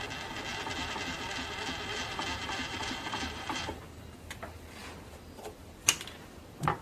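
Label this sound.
milling machine handwheel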